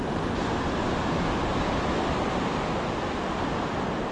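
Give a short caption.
Ocean surf breaking and washing up a sandy beach: a steady rush that swells and eases as the waves come in.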